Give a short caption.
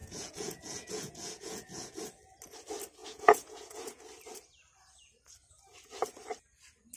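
A hand-held grinding stone rubbed back and forth over a wet stone slab to grind a paste: runs of scraping strokes with short pauses between them.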